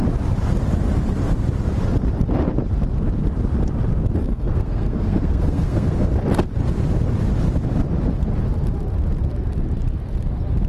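Wind rushing over the microphone of a camera mounted on a flying stunt kite: a loud, steady, low rumble of wind buffeting, with a brief sharp noise about six and a half seconds in and another near the end.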